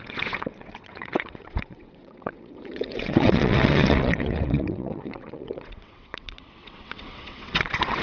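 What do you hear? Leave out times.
Whitewater from breaking waves washing over a camera at water level: about five surges of splashing and sloshing with quieter gaps between, some of them muffled and gurgling as the water covers the camera.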